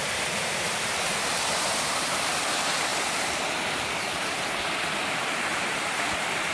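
Mountain stream rushing over a small cascade into a pool: a steady, even rush of water.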